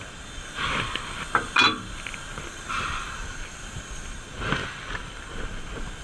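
Footsteps crunching on the ground alongside a standing steam locomotive, with a single sharp metallic clang that rings briefly about two seconds in.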